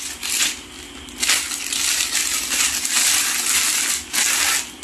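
Thin plastic bag crinkling and rustling as a rifle scope is worked out of its wrapping, with a sharp crackle about one and a half seconds in.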